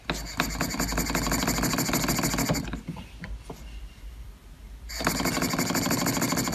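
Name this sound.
model steam engine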